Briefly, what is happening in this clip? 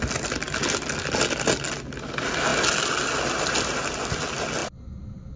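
Small, colourful cereal pouring out of a plastic bag into a bowl.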